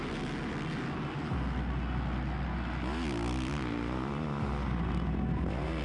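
Motocross bike engines revving, the pitch rising and falling repeatedly as the throttle is worked through the corners, most clearly a few seconds in and again near the end.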